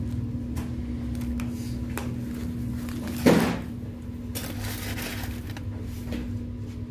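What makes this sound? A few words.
appliance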